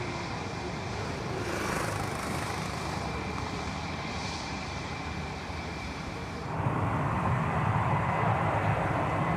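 Airbus A321 airliner's jet engines running as it moves along the runway, a steady rushing noise with a thin high whine. About six seconds in, the sound jumps to a louder, rougher rush.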